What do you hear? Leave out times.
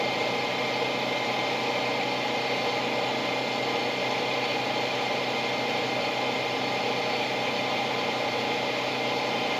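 A steady machine hum under continuous rubbing and scraping.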